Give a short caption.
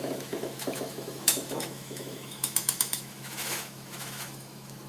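Potato fries deep-frying in hot oil in a metal wok, sizzling, with a metal skimmer and mesh strainer scraping and clinking against the pan.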